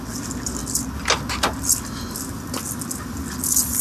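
A car's rear hatch opening: two sharp latch clicks about a third of the way in, then keys jangling near the end, over a steady low rumble.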